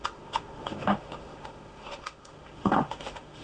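Small scissors snipping thin card: a few short, separate snips, the sharpest about a second in, as a small nick is cut into a card tab.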